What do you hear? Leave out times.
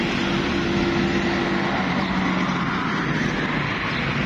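Road traffic on a highway: heavy trucks and motorbikes passing steadily, a continuous rush of engines and tyres with engine hum swelling and fading as vehicles go by.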